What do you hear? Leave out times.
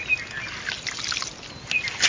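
Water trickling and dripping through a hand net heaped with wet pond weed, with irregular sharp clicks and small splashes all through, and short bird calls in the background.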